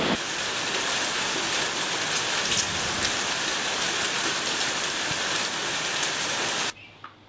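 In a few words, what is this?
rain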